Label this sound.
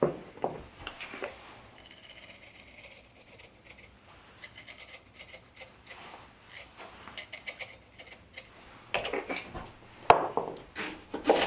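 knife cutting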